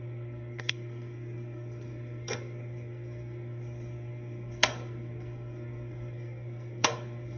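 Handling noise: four short, sharp clicks and taps, the loudest about four and a half and six and a half seconds in, over a steady low hum.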